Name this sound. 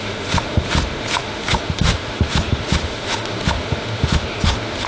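knocking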